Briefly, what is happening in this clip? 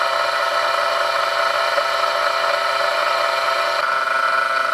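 Restored chainsaw-chain grinder running, its abrasive wheel grinding the chain's cutters.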